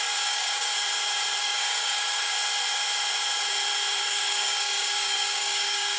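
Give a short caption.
Metal lathe running at steady speed while turning a small shaft, a constant whine of several even pitches.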